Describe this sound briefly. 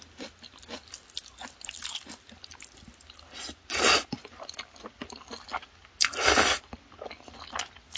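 Close-miked chewing of jjajangmyeon noodles with kimchi and pickled radish, a steady run of small wet crunches and mouth clicks.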